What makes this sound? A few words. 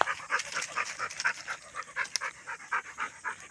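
dog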